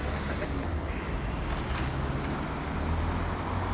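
Heavy-haulage lorry's diesel engine running as it slowly pulls a low-loader carrying a railway coach: a steady low rumble that grows louder near the end.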